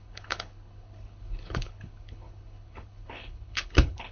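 A few separate clicks and light knocks from a circuit board and multimeter test probe being handled on a workbench, the loudest about four seconds in as the board is turned over, over a faint steady low hum.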